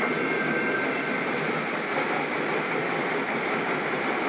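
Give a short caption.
Running noise inside a restored PCC streetcar under way, with wheels on rails and the car's motors.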